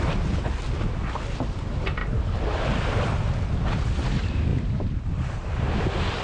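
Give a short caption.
Wind buffeting the microphone over the sea, with water washing and splashing along the boat's hull.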